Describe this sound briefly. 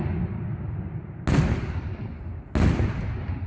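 Aerial firework shells bursting one after another.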